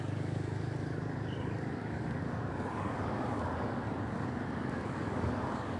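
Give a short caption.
Motor vehicle driving on the road: a steady engine hum under road and tyre noise.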